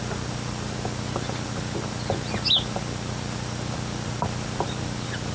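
Small songbirds at a seed feeder giving a few short high chirps, one falling in pitch at the start and the loudest about two and a half seconds in, with a few faint ticks against a quiet background.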